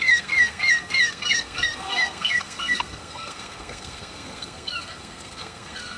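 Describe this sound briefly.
Birds calling.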